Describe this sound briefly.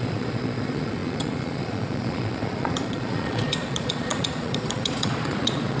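Glass stirring rod clinking and scraping against the inside of a glass Erlenmeyer flask while stirring a slurry of ash in hydrochloric acid.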